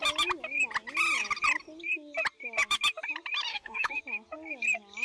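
Bird-lure recording of several waterbird calls laid over one another: waterhen and swamphen calls mixed with teal. Short high notes repeat a few times a second over lower wavering nasal calls, with scattered sharp clicks. It is the kind of looped call track played to draw migrating birds into night nets.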